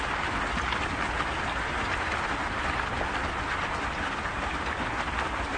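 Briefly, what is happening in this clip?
Heavy rain pouring down steadily onto flooded streets, an even hiss with no letup.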